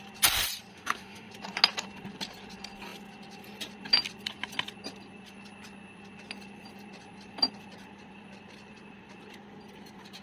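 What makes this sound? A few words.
milling machine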